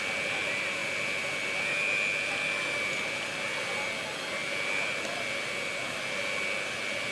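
Electric hand mixer running with a steady high whine, its beaters kneading a stiff flour-and-water dough.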